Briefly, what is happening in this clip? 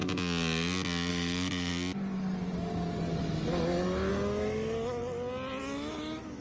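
A sportbike's engine held at high revs during a burnout, the rear tyre spinning.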